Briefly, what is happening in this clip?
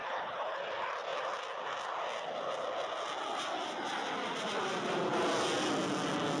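F/A-18F Super Hornet's twin turbofan jet engines at full power on takeoff and climb-out, most likely in afterburner.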